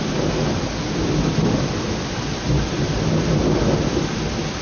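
Thunder rolling in a long, uneven rumble that swells in the middle and eases off near the end, with a steady hiss of rain behind it.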